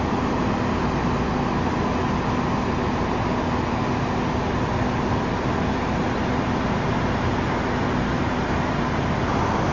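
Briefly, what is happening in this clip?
Steady car driving noise: an even rush of road noise with a faint engine hum.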